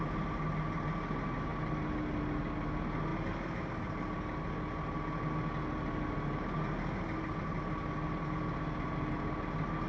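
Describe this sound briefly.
Heavy vehicle engine idling steadily, with a high whine over it that drifts slightly in pitch now and then.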